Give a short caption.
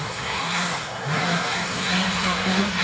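Suzuki hatchback's engine revved hard and lifted off again and again.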